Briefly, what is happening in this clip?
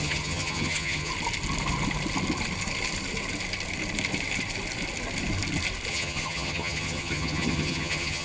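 Underwater ambience recorded by a camera in a waterproof housing: a steady hiss.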